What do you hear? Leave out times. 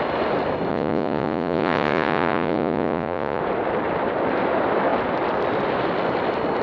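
Steady rush and buffeting of airflow over the camera microphone on a paraglider in flight.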